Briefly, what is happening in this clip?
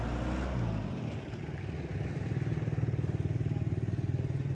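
Motor vehicles passing by on the road, one after another, each swelling and fading.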